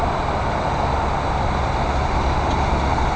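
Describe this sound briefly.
15 hp Mercury outboard motor running at speed on a small boat's warm-up run, a steady drone that grows gradually louder as the boat comes closer.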